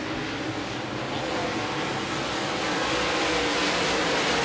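A pack of Modified dirt-track race cars' V8 engines running hard on a green-flag restart, growing louder over the second half as the field comes around.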